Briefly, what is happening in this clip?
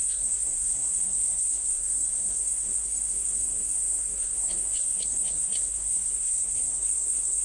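Steady high-pitched drone of insects.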